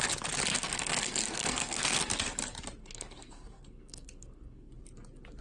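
A clear plastic bag crinkling and rustling as a handheld radio is pulled out of it. It stops about two seconds in, leaving only a few faint clicks of handling.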